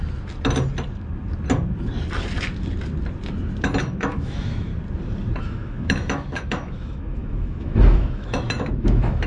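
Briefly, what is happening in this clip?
Metal tools clinking and clanking at a lorry's wheel as a wheel brace with a long extension bar is fitted to the wheel nuts and leaned on. There are many sharp, irregular metallic knocks over a steady low rumble.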